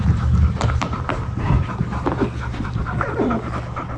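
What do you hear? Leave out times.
Adult English Springer Spaniel panting close by, with scattered small clicks and rustles.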